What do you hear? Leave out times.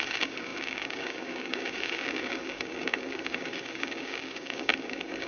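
Turntable stylus setting down on a red plastic flexi-disc (sonosheet) with a couple of small clicks.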